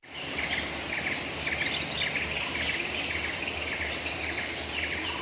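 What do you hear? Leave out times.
Tropical forest insects chirring in rapid repeated pulses over a steady high whine.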